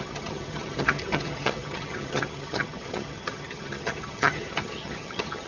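HO-scale model train, a PA diesel locomotive set, rolling off a turntable bridge onto the approach track; its wheels click irregularly over the rail joints, over a faint low hum.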